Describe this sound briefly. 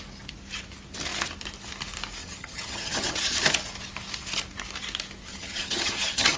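Paper US dollar bills being counted by hand: crisp rustling and crinkling, with sharp flicks as single notes are pulled from the stack.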